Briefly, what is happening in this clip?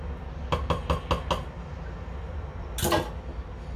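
Food processor parts being handled.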